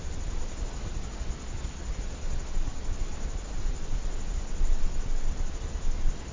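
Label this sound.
cricket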